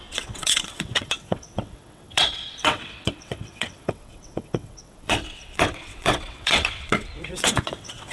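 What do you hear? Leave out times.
A hatchet splitting kindling on a wooden chopping block.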